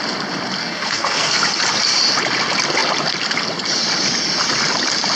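Choppy sea water splashing and lapping close to the microphone, with rain falling on the surface: a steady wash of water noise dotted with many small splashes and drips.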